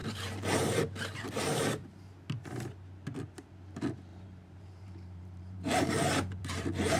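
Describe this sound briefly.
Stihl EZ file run over a 3/8 low profile saw chain, its round file sharpening the cutters while its flat file lowers the depth gauges.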